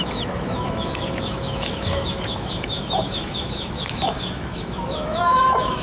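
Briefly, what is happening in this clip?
Chickens clucking.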